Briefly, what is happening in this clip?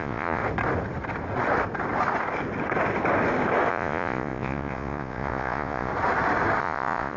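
Edges sliding and scraping over hard-packed groomed snow on a fast downhill run, a continuous rough hiss that surges and dips with each turn and bump.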